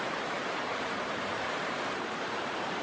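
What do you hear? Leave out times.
A river rushing over rocks in rapids.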